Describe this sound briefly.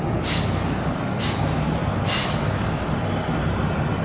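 Kintetsu electric train at a station: a steady low hum.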